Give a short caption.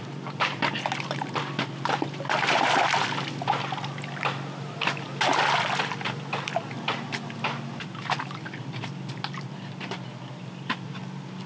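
A bamboo pole jabbing and prying into wet mud and stones in shallow water: a string of short knocks.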